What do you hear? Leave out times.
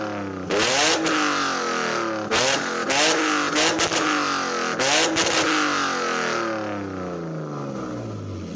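BMW E46's engine through aftermarket Supersprint headers and a full stainless-steel exhaust, heard at the quad tailpipes: idling.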